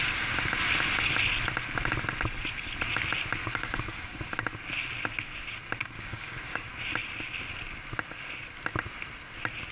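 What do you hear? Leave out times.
Mountain bike rolling fast over a gravel and dirt track: a steady rush of tyre and wind noise with frequent rattles and knocks from the bike over bumps.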